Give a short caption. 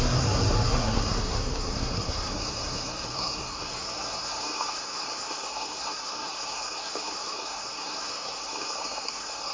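Aircraft engine and airflow drone heard inside the cockpit during a landing approach, with a few steady whining tones.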